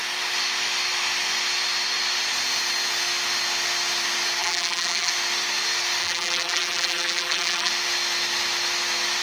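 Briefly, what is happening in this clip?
Work Sharp Ken Onion Edition belt sharpener running with an abrasive belt grinding a steel chisel edge: a steady motor whir over a continuous hiss.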